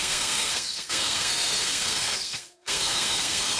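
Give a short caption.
Corded hammer drill in hammer mode boring into a cement block wall with a masonry bit, in three loud runs broken by short pauses.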